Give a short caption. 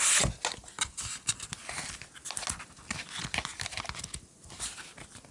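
A clear plastic storage pouch and paper sticker sheets being handled: irregular crinkling and rustling with short scrapes and taps, starting and stopping in quick strokes.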